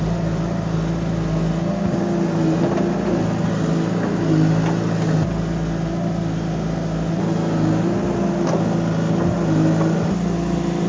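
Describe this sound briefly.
Diesel engine of a Case backhoe loader running steadily under working load, its pitch wavering slightly as the hydraulic arm digs and dumps soil.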